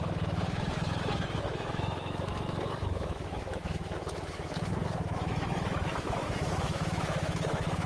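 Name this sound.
motorcycle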